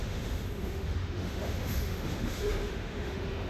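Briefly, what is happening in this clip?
Container wagons of a freight train rolling past close by: a steady rumble of steel wheels on the rails.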